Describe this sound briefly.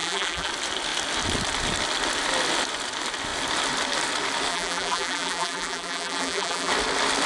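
Bicycle-powered blender whirring steadily as it is pedalled, blending a smoothie of fruit chunks and ice.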